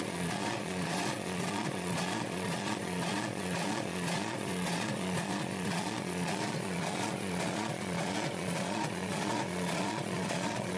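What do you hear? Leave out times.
Chevy S-10 pickup's 350 small-block V8 held against its rev limiter.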